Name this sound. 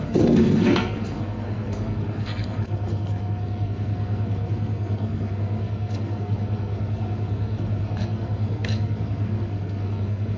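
fish dumping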